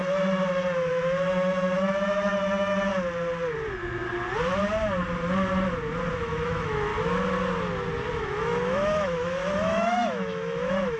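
Racing quadcopter's four Racerstar 2205 brushless motors spinning DAL 5045 three-blade props, a loud steady whine whose pitch follows the throttle. It dips sharply about three and a half seconds in, then rises and falls repeatedly.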